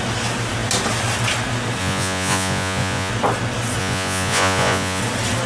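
Kitchen clatter while a fish is filleted with a knife on a cutting board: a few sharp knocks and clinks, the loudest about half a second in and again about four and a half seconds in, over a steady low hum.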